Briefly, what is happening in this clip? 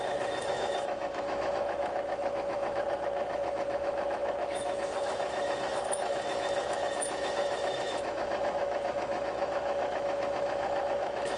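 A motor running steadily with a constant whine, switched on abruptly.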